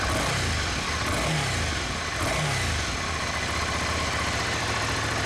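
Ducati Scrambler Icon's 803 cc air-cooled L-twin idling on its stock exhaust, with two brief throttle blips about one and two seconds in. It is switched off with the key right at the end.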